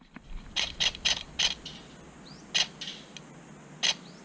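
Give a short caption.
Airsoft BB guns firing: eight sharp snaps over a faint steady hiss.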